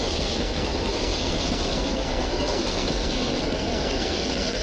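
Koleje Mazowieckie EN57AL electric multiple unit running past on the station tracks: a steady, continuous noise of steel wheels on rail.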